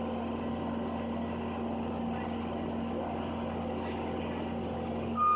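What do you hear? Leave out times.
Skid steer loader's engine running steadily as the machine works the course.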